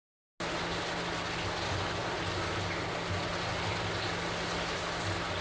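A dishwasher running mid-cycle: a steady rushing, rain-like water noise with a low hum under it, starting abruptly after a brief silence less than half a second in.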